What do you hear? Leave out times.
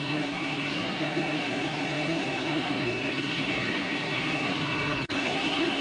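Steady whir of running machinery.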